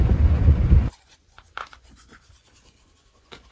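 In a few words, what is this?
wind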